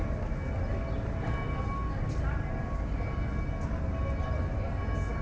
Ascoli Piceno AP, Italia - wld - via del Trivio
Edirol R-09HR